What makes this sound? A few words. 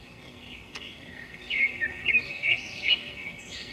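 bird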